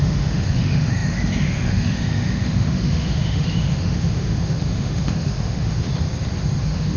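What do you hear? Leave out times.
Outdoor ambience: a steady low rumble with faint, short high chirps a handful of times.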